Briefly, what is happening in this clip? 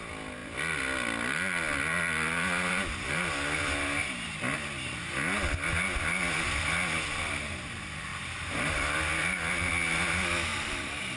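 Motocross bike engine revving up and dropping back again and again as the rider accelerates, shifts and backs off through the turns, with wind rushing over the helmet-mounted camera.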